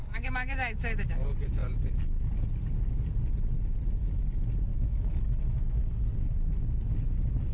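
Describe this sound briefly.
Steady, loud low rumble of a car being driven slowly, heard from inside the cabin.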